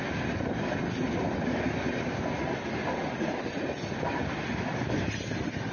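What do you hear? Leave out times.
Heavily loaded freight train of open-top gondola wagons rolling past close by, the wheels clicking steadily over the rail joints with some wheel squeal, easing off slightly over the stretch.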